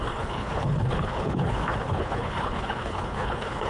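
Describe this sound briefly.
Rain and road noise heard from inside a moving car, with the windscreen wipers on an intermittent setting.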